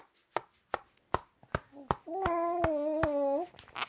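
A hand patting a baby rhythmically, about two and a half soft pats a second. About two seconds in, the baby lets out a long, steady, whiny fussing cry over the patting: sleep fussing as it resists falling asleep.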